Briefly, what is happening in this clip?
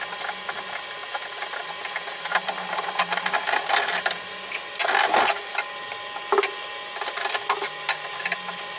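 Irregular clicks, knocks and scrapes of a portable CRT TV's plastic rear cabinet being handled and fitted back onto the set.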